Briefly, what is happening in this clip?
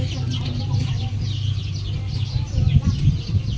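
Rabbit chewing fresh grass.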